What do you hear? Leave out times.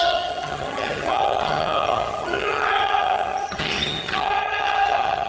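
Indoor volleyball rally on a hardwood gym floor: a few sharp smacks of the ball being served and hit, among a string of drawn-out high squeaks and calls from players moving on the court, echoing in the hall.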